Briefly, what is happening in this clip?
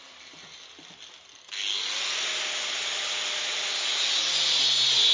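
Angle grinder with a thin cutting disc starting up and cutting into the Barronium-armoured bar of a Litelok X1 Moto D-lock. The motor's pitch drops under load and a high screech rises as the disc bites into the grinder-resistant armour.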